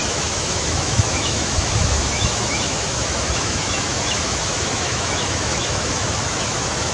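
Steady outdoor hiss with wind rumbling on the microphone, and faint short high chirps of small birds repeating every half second or so through most of it.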